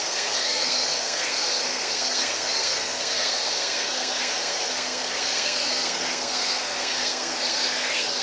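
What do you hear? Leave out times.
Outdoor ambience of insects chirping in repeated pulsing bouts.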